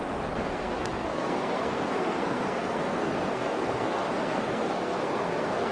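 Shallow, clear river flowing over rocks and stones: a steady rush of running water.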